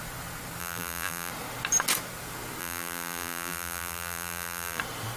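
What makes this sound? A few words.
camera shutter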